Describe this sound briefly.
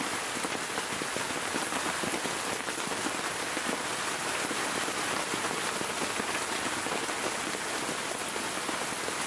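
Heavy rain falling steadily.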